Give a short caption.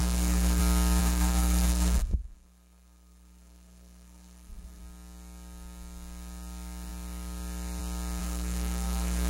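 Loud electrical mains hum with a buzzing stack of overtones and hiss from the church's sound system.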